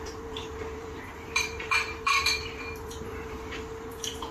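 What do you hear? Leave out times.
A metal fork clinking and scraping against a ceramic bowl as salad is scooped up.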